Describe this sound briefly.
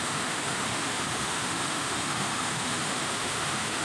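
Mountain stream running over rocks and small cascades.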